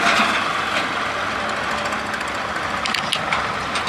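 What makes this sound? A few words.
tractor engine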